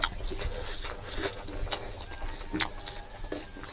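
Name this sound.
rooster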